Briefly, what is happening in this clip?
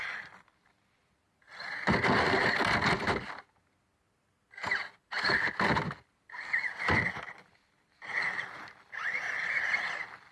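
Redcat Barrage Gen2 RC crawler's electric motor and gears whining in short stop-start throttle bursts as it crawls over snow, with a longer unbroken run late on.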